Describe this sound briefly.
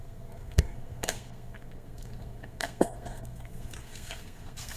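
Close-miked eating: a mouthful of jajangmyeon (black bean noodles) being chewed, with sharp wet mouth clicks.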